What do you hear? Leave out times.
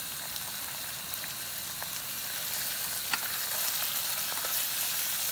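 Onion, tomato and spice masala frying in oil in an aluminium pot: a steady sizzle with scattered clicks of a metal spoon against the pot.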